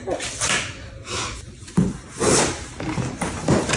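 Cardboard box and packing being handled: short bursts of rustling and scraping, with a few sharp knocks.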